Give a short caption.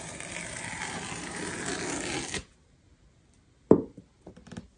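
Cardboard tear strip being ripped along the edge of an iMac box.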